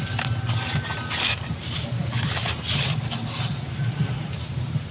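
Insects in riverside vegetation trilling in a steady high-pitched drone, with a few faint clicks over it.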